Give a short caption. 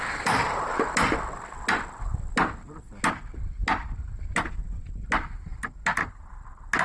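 Hammer blows on timber planks.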